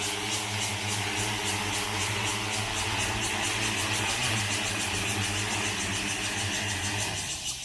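DJI agricultural spraying drone flying in low with its rotors running: a steady hum of stacked tones over a rushing haze. The sound drops near the end as it comes down.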